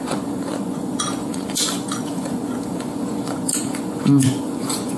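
A few sharp clicks and taps of crab shell and a dipping bowl being handled during a crab boil meal, with a short low hum of the eater's voice about four seconds in, over a steady low hum in the room.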